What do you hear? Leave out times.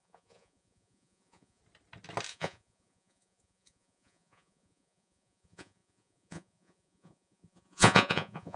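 Sheet-metal cover and chassis of a QuickDisk drive being handled and fitted back together by hand: a few short metallic clatters and scrapes.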